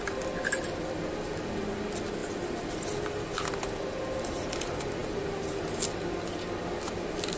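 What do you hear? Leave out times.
Light clicks and rustles of hands handling a plastic hairdryer housing and its wires.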